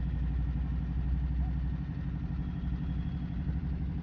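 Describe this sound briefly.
A steady, low, evenly pulsing engine rumble, as of an engine idling.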